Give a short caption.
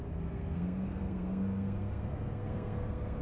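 Sherp amphibious ATV's diesel engine running steadily under load as it drives over snow-covered ice, heard from inside the cab.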